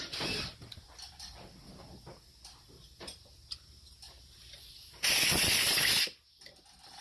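Small carburetor parts clicking and tapping as they are handled, then a little past halfway a loud, one-second hiss of pressurized spray that cuts off sharply.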